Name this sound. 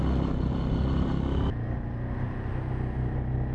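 dirt bike engine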